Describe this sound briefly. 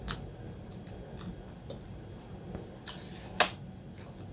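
Close-miked chewing and mouth sounds: soft wet clicks and smacks at irregular intervals as food is chewed with the mouth closed.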